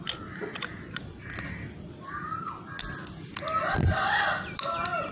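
Sharp clicks and snaps of a white plastic phone-charger case being pried apart with a thin metal tool, with the loudest snap about four seconds in as the case comes open. Birds call several times in the background.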